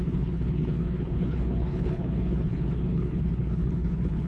Sound effects > Other mechanisms, engines, machines
clip prätkä (17)
Ducati, Motorcycle, Supersport